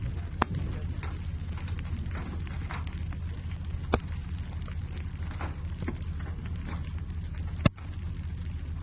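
Hail and rain falling, with scattered sharp ticks and clicks over a steady rush of noise and three louder knocks.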